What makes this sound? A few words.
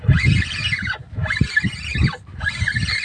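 fishing reel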